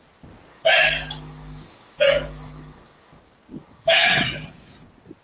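Three short, sharp vocal sounds about a second and a half apart, each starting suddenly and fading quickly, heard through video-call audio with a low hum under them.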